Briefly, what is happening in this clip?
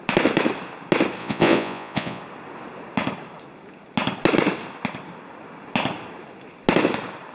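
A JW4070 'Moby Dick' consumer fireworks cake, a 49-shot, 30 mm-calibre compact, firing shot after shot.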